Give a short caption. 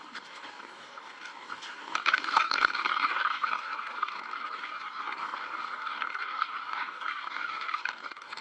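Water gurgling and splashing close to the microphone as a kayak moves through the water under paddle, with small splashes from the strokes.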